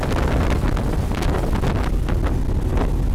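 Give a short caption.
Heavy wind buffeting on the phone's microphone from air rushing in through an open window of a moving vehicle, over a steady low road rumble, with frequent short crackles from the gusts.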